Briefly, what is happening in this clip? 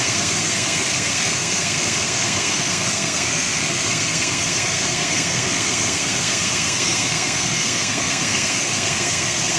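Kitchen range hood fan running with a steady hum and rush of air, over flour-dusted fish pieces frying in shallow oil.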